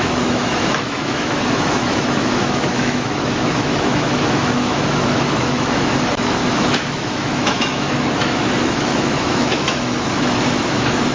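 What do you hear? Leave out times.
Tromp and Autobake cupcake and muffin production line running.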